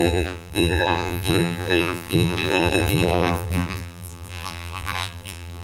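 A metal fork clinking and scraping on a ceramic plate as spaghetti is twirled, together with chewing, with a string of short clinks and knocks in the first few seconds before it goes quieter.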